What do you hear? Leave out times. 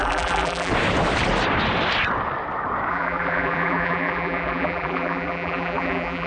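Water rushing through an enclosed WhiteWater West drop-slide tube as a rider slides fast down it, a loud steady rush.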